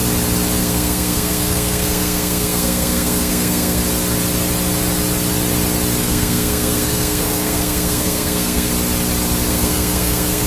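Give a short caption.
VHS tape playing a blank stretch: a steady tape hiss with a low hum and several steady overtones above it, faint and unchanging.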